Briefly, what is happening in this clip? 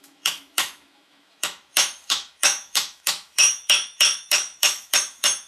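Hand hammer striking red-hot steel.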